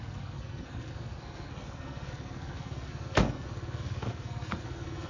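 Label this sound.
engine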